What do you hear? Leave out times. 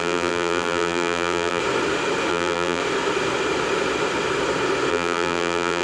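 Water heater heating water: a steady, even hiss with no click or change.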